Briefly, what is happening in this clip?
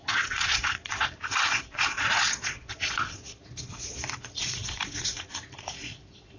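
A sheet of paper rustling and crinkling in the hands as it is wrapped around an egg roll.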